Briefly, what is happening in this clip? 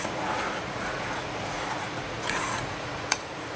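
Metal spoon scraping and rubbing around the inside of a pot of simmering molokhia as white foam is skimmed off the top.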